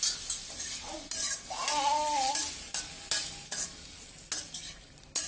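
A steel slotted spoon stirring raw banana cubes through a boiling spiced liquid in an iron kadai. The spoon clinks and scrapes against the pan again and again over a light sizzle.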